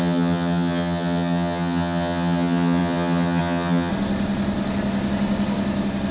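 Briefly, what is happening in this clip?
Mercedes-Benz Citaro Facelift city bus engine idling at a standstill.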